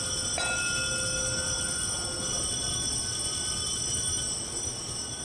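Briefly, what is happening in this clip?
Altar bell rung at the elevation of the consecrated host.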